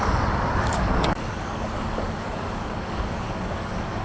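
Steady outdoor rumble and hiss with no speech, with two sharp clicks about a second in; the noise drops suddenly in level just after them.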